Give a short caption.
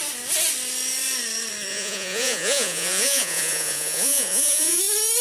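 Radio-controlled monster truck's motor revving up and down over and over as it is driven, its pitch sweeping high and low.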